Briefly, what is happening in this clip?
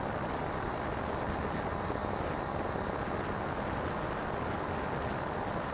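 Electric motor and pusher propeller of a Bixler foam RC plane in flight, recorded from its onboard camera: a steady high whine over a constant rushing of wind.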